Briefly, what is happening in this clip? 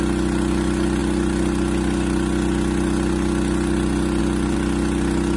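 Honda engine of a Koshin SERH-50Z high-pressure water pump running steadily at constant speed while it drives water through a long hose to a sprinkler.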